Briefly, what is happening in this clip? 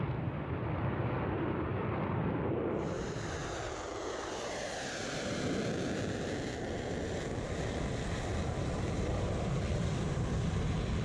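F-35A Lightning II fighter jets taking off and climbing away, the roar of the single turbofan engine with sweeping, phasing tones as each jet passes and recedes.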